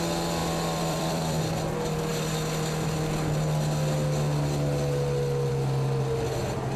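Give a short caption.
Competition car engine heard from inside the cabin, pulling in fourth gear.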